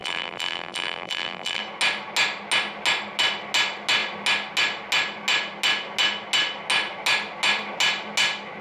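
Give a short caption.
An electric welding arc crackling and hissing as a bead is run on a steel anvil.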